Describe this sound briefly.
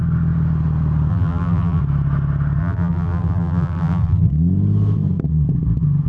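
Chrysler Crossfire SRT-6's supercharged 3.2-litre V6 idling and being revved through its new exhaust, heard from behind the twin tailpipes: a steady idle broken by short blips of the throttle and a few slower climbs in revs that fall back to idle.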